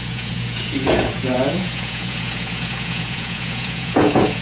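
Hamburger patties sizzling as they fry in a nonstick skillet, a steady hiss of hot fat. A sharp knock comes about four seconds in.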